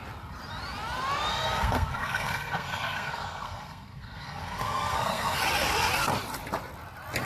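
Brushed electric motor and gear drive of a 1/18-scale four-wheel-drive RC truggy whining, rising and falling in pitch as the throttle is worked, with a few sharp knocks, the loudest about six seconds in.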